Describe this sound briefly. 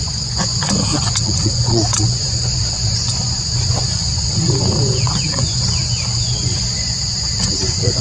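Steady, high-pitched insect chorus, an unbroken shrill drone at two pitches, over a low background hum, with faint short calls and a few sharp clicks scattered through it.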